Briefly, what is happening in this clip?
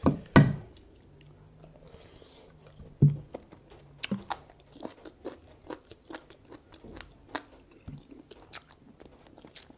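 Close-miked eating of egusi soup and fufu by hand: wet chewing, lip smacks and sharp sticky mouth clicks in an irregular run.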